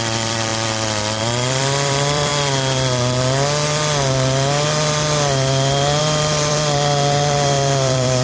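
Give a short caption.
Holzfforma G660 two-stroke chainsaw with a 36-inch bar cutting through an oak log under load, its engine pitch wavering as the chain bites.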